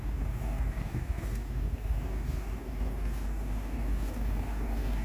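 Low, steady rumble of a tractor's diesel engine running at idle, mixed with wind on the microphone.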